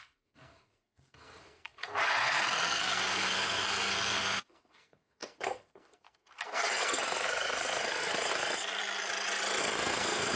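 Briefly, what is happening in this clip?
Large DeWalt electric breaker (demolition hammer) test-run after repair: a brief spin-up.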